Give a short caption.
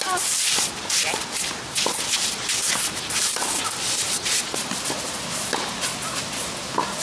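Tennis rally on a clay court.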